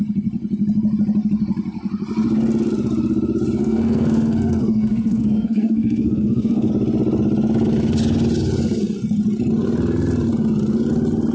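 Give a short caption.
Motorcycle engine running as it is ridden.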